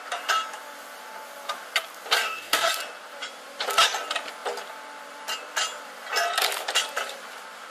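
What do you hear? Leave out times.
Excavator engine running steadily while its hydraulic wood-splitter attachment clanks and knocks against metal and the sawn wood rounds it works on, with sharp clanks and cracks coming irregularly and many times over.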